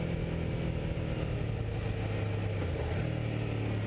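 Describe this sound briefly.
Motorcycle engine heard from the rider's seat, its pitch rising and falling again and again as it accelerates and eases off through the gears, over steady wind rush.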